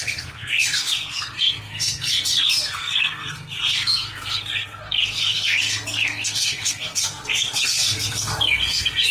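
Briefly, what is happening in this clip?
Budgerigars chattering and squawking: a dense, unbroken run of short, high calls.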